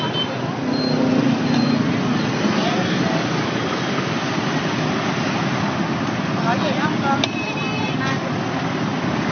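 Steady road traffic noise with voices talking in the background and a short high toot about half a second in.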